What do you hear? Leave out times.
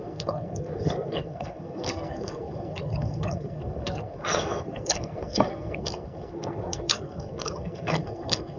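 Close-miked eating by hand: chewing and wet mouth clicks and smacks from mouthfuls of rice with fish and mutton curry. Fingers squelch as they mix the rice into the curry.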